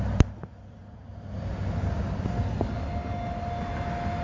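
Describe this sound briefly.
Outdoor ambience of wind rumbling on the microphone over distant road traffic, steady throughout.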